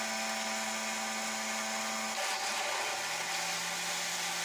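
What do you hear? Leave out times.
American Flyer toy coal loader running.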